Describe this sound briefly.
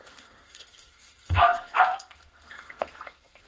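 Sheltie puppies chewing dry puppy kibble from a bowl: scattered small crunches and clicks.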